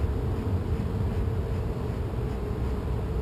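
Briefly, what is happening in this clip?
Honey bees buzzing in a steady cloud around a hive a bear has broken open, the colony agitated and defensive.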